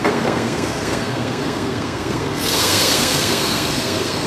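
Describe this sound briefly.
São Paulo Metro subway train at the platform: a click.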